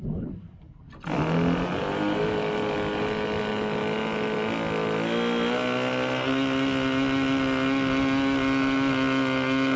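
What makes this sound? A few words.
model engine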